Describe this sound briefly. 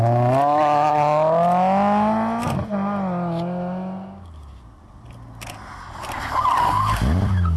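Three rally cars passing one after another through a tight corner, a Renault Clio, a Volkswagen Golf II and an Opel Kadett. Each engine revs hard, its pitch dropping into the corner and rising again as the car accelerates away.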